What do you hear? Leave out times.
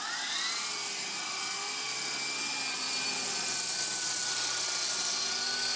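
Walkera Lama 3 coaxial electric RC helicopter spinning up.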